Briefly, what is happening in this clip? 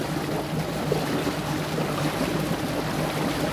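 Steady low drone of a large ship's engine over a continuous wash of sea water.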